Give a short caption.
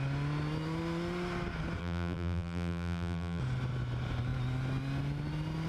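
Motorcycle engine on the move through mountain bends, its pitch climbing under throttle and dropping back again and again as the rider accelerates out of curves and shifts or eases off into them, over a steady rush of wind and road noise.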